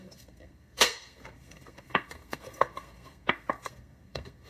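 Plastic gel bottles being cut and handled on a granite countertop: a run of sharp clicks and knocks of hard plastic, the loudest about a second in.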